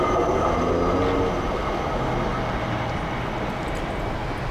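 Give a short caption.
Siemens Nexas electric multiple unit running past along the platform.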